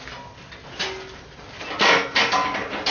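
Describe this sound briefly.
A few sharp clanks and knocks of metal parts or tools being handled.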